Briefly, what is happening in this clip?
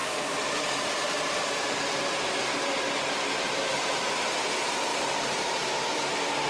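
JR East E4 Series double-decker Shinkansen pulling into the station and slowing: a steady rush of running noise with a whine that falls slowly in pitch as it decelerates.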